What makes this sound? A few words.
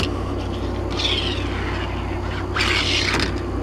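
bird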